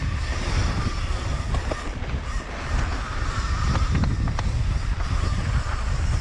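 Wind buffeting the camera microphone on a fast mountain-bike descent, with the tyres sliding and crunching on loose, dusty dirt and the bike rattling over the bumps, a few sharp clicks among it.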